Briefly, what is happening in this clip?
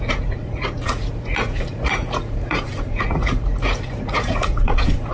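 Close-miked eating: a spoon clinking and scraping in a ceramic bowl of soybean-sprout rice, chopsticks on crunchy radish salad, and chewing, as many small irregular clicks and ticks.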